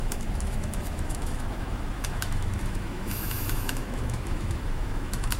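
Computer keyboard typing: faint, irregular key presses in short runs with brief pauses, over a low background hum.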